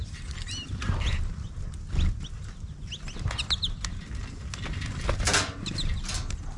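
Downy woodpecker pecking at peanuts through the wire mesh of a feeder: a run of irregular sharp taps, with a few short, high chirps from small birds in between.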